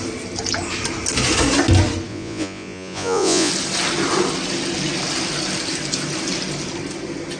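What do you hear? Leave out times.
Water poured from a steel jug over the meat and bones in a pressure cooker.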